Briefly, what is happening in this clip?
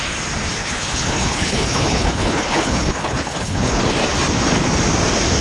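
Snowboard riding down a groomed slope: wind buffeting an action camera's microphone in a low, gusty rumble, with the board scraping over the snow.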